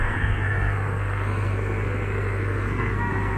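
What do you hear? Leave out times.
A steady low motor hum, with birds and chickens calling over it.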